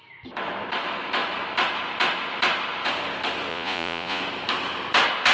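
About a dozen quick, evenly spaced hammer taps on a wooden stair tread, roughly two and a half a second, with the last two the loudest.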